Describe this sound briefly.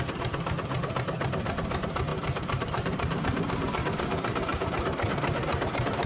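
A motor starting suddenly and running steadily with a fast, even clatter.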